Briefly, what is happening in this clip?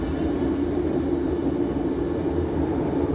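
Barcelona Metro Serie 4000 train running at speed through a tunnel, heard from inside the car: a steady rumble of wheels on rail with thin whining tones.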